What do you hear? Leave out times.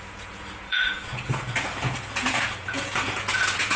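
Small plastic balls clattering down a homemade run of clear plastic cups, tapping and rattling against the cups and dropping into a plastic basket. Two runs of quick clicks and pings.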